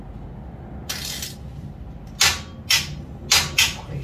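Four sharp metallic clicks in the second half, each trailing off quickly, from a mountain bike's rear wheel and drivetrain as the wheel is worked into place at the cassette and derailleur. A short rustle comes about a second in.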